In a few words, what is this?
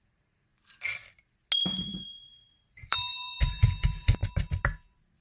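mortar and pestle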